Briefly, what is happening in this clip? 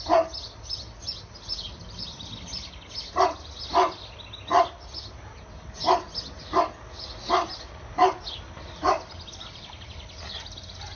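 St. Bernard barking at a ceramic deer lawn ornament: about eleven deep barks in three runs of three, three and five.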